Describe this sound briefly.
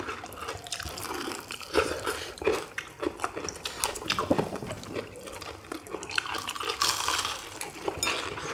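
People biting into and chewing crispy-crusted fried chicken drumsticks close to the microphone: an irregular, dense run of crunches and mouth noises, with many short sharp clicks.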